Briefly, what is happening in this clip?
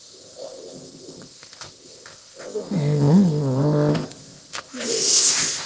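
Kitten growling while eating a piece of chicken.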